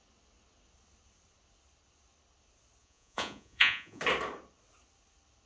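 A pool shot: the cue tip strikes the cue ball with a sharp click, the cue ball clacks into an object ball about half a second later, and a third, longer and duller knock follows.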